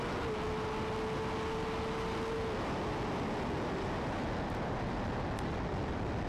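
Sportbike at speed with heavy wind rush on the microphone over a steady engine drone. The engine note dips slightly about half a second in and fades out under the wind about two and a half seconds in.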